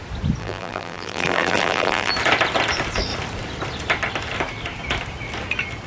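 A sudden crunching crackle about a second in, then fainter scattered crackles and clicks: the shipping container's corner settling onto the sleeper and gravel as the bottle jack is let down.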